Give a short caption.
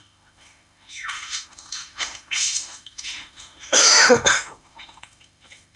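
Macaques moving about on dry leaf litter and eating: scattered short rustles and crunches.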